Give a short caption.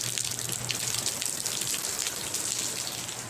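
Rain falling on desert scrub and ground.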